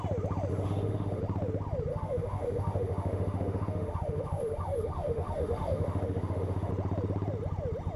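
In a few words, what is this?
ambulance siren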